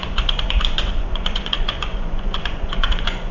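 Computer keyboard typing: a quick run of about ten keystrokes lasting roughly three seconds, starting just after the beginning, with a low steady hum underneath.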